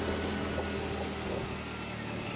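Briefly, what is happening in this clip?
Tuk-tuk's small engine running steadily.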